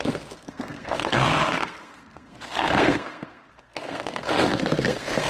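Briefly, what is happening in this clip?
Black plastic stretch wrap crinkling as it is pulled and peeled off a loudspeaker cabinet, in several separate rustling swells.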